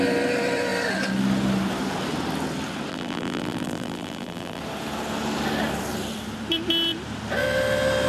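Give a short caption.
A procession of air-cooled Volkswagen Beetles and Transporter buses driving past one after another. Their flat-four engines swell and fade as each car passes.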